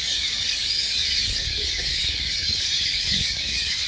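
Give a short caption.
A dense, steady chorus of high calls from a huge flock of migrating birds flying overhead, with a low rumble underneath.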